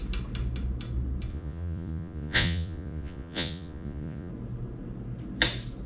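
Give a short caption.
Dog nail clippers snipping through a large dog's toenails.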